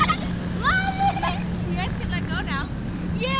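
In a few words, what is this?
boat engine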